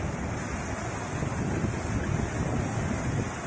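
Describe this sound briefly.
Floodwater rushing over a dam spillway and through the river below: a steady, unbroken rush of water, with wind buffeting the microphone.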